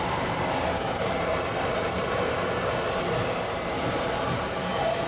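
K.O. Lee tool and cutter grinder's wheel grinding relief onto a drill bit turning in a cam relieving fixture, taking light finishing cuts. A short high hiss comes each time the wheel touches the work, about once a second, over the machine's steady hum.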